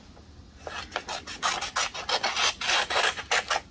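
Scissors cutting through sheet paper in a quick run of short snips, starting about a second in.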